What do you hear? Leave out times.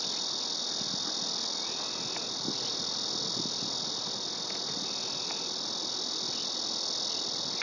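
Insect chorus.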